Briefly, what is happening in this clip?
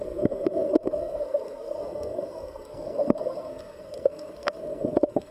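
Muffled water noise picked up by a submerged camera's microphone: a murky rush that swells and fades irregularly, dotted with many small clicks and crackles.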